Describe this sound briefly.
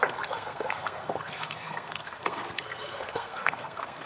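Small splashes, clicks and water sounds at a pond surface as tilapia take floating feed pellets.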